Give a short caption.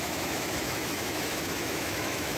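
Shallow rocky river rushing over boulders and rapids: a steady, even hiss of water.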